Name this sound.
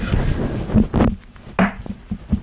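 whispering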